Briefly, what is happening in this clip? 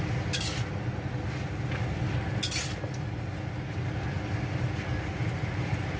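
Cucumber, shrimp and tomato stir-frying: a black slotted spatula scraping and knocking against a speckled nonstick pan over a steady sizzle.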